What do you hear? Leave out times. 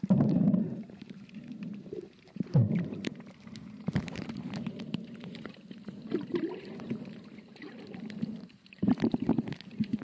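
Muffled underwater rumbling and sloshing picked up by a phone held below the surface while snorkelling, with irregular knocks and surges of water and handling noise.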